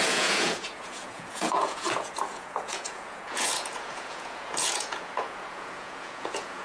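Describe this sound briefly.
Hand work on a small plywood box: a screwdriver fixing a brass piano hinge, and the hinged wooden handle being folded and lifted. Scattered clicks and wood-on-wood knocks.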